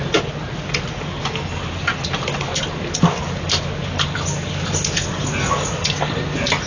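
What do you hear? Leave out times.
Mouth noises of eating santol fruit: irregular wet smacks, sucks and sharp little clicks as the pulp is eaten off the seeds, over a low steady hum.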